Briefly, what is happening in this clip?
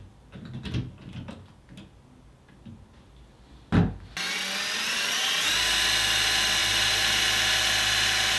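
LEGO train's small electric motors whirring with a high whine as they spin its downforce propeller fan and drive its wheels.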